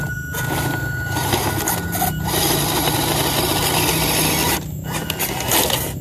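Small RC rock crawler's brushed 180-size motor and stock plastic gearbox running, with a grinding, scraping noise as it crawls. The sound cuts out briefly about four times.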